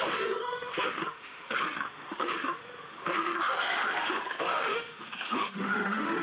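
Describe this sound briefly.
Male lions growling and snarling as they fight: a rough, almost unbroken run of growls broken only by short gaps.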